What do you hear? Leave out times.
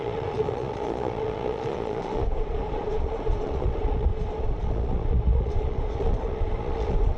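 JR East E235-series Yamanote Line electric train pulling out of the station, with a steady whine and wheels clicking over rail joints as it gathers speed.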